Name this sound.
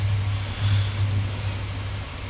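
computer mouse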